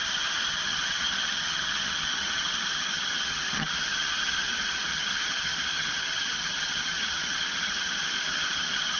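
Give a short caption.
Waterfall cascades rushing steadily, with a few brief knocks.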